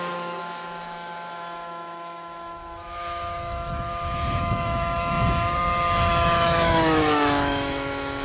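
Radio-controlled model airplane engine buzzing overhead. It grows louder, then its note falls as the plane passes, about two-thirds of the way through. Wind rumbles on the microphone underneath.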